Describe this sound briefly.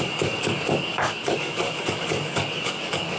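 Chinese cleaver chopping garlic on a wooden cutting board.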